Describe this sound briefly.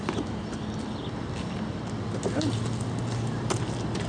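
Outdoor ambience of people walking over dirt and grass.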